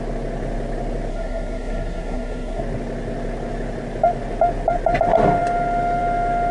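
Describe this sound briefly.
BMW 7 Series parking-sensor warning: quickening beeps that merge into one continuous tone as the car closes on the wall, heard over the steady hum inside the cabin. After a cut, the car's engine running steadily as it moves itself by remote control.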